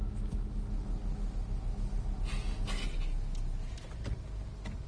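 Car running, heard from inside the cabin: a steady low rumble that eases off about four seconds in, with a few brief rustles about halfway through.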